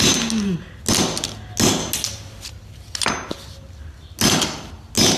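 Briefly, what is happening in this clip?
Hammer striking a Hot Wheels toy car on a concrete floor.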